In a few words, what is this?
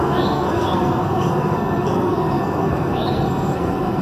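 car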